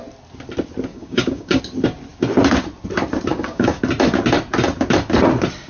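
Carburettor parts clicking and knocking against each other and against a stainless-steel parts tray as they are handled during disassembly. It is a quick, irregular run of small knocks, loudest about two and a half seconds in and again near the end.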